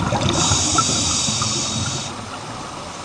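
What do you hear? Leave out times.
Scuba diver breathing through a regulator underwater: a long exhale of bubbles rumbling and gurgling, a steady hiss of the next inhale.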